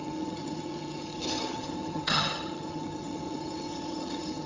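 A spoon stirring thick cake batter in a ceramic bowl, with one sharp knock of the spoon against the bowl a little past two seconds in, over a low steady hum.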